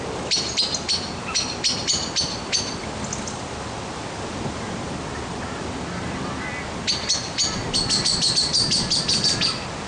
Chemin des Ronferons, Merville-Franceville-Plage, France - Birds
Birds around my home place, Zoom H6
November 2018